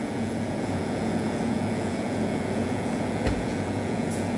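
Steady low hum of air conditioning, with a few faint light clicks of a plastic spoon in the cup and one soft bump about three and a half seconds in.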